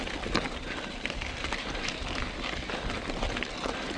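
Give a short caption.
Tyres of an e-mountain bike rolling over the ground while riding: a steady noisy hiss full of small clicks and rattles, with wind rumbling on the microphone.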